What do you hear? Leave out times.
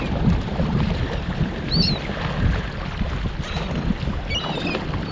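Wind rushing over the microphone and water moving around a kayak on open sea, with seagulls giving several short high calls.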